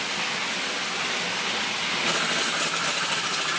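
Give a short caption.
Pneumatic impact wrench rattling in several long runs as it drives in the bolts that hold an excavator's final drive.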